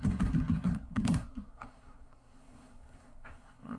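Computer keyboard typing: a quick run of keystrokes for about a second and a half, then a few scattered single clicks.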